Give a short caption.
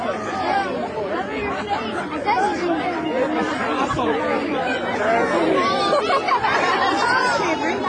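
A crowd of people talking over one another in steady, overlapping chatter, with no single voice standing out.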